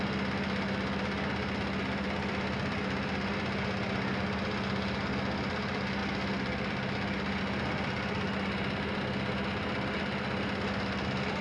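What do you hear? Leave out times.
Boat engine running steadily at an even speed: a loud, unchanging drone with a strong low hum.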